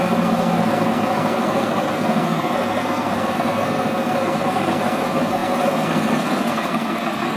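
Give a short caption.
Diesel engines of a Swaraj 744 FE tractor and a JCB backhoe loader running steadily while the loader fills the tractor's trolley with mud, the engine speed shifting up and down now and then.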